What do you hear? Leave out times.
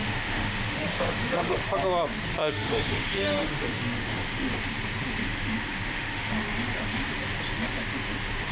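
Steady hiss of a busy gyoza kitchen, with gyoza frying in a pan behind the counter, under people talking in the background.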